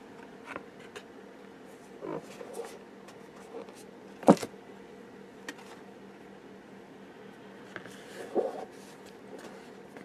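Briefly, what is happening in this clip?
Plastic embossing folder being pressed into wet molding paste on a board and peeled off again: scattered soft plastic crinkles and taps.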